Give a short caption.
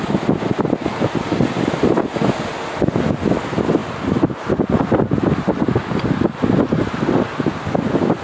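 Wind buffeting the microphone in uneven gusts, over the wash of small waves breaking on a rocky, pebbly shore.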